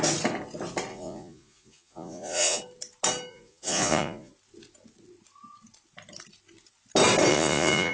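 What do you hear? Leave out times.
A steel spatula stirring poha in a metal kadhai, scraping and clinking against the pan.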